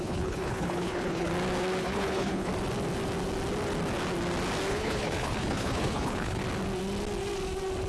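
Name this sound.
drone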